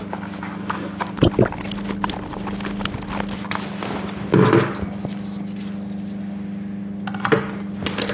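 Handling noises as a plastic power strip is bound with electrical tape and twine: scattered small clicks and rustles with a few louder knocks, the loudest about halfway through, over a steady low hum.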